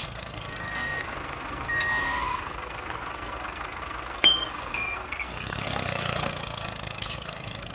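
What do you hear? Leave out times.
Tractor engine running steadily with a low rumble.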